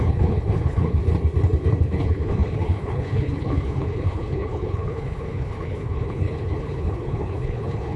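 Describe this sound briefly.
Indian Railways passenger coaches rolling past close by at steady speed: a continuous rumble with wheels clattering rapidly over rail joints.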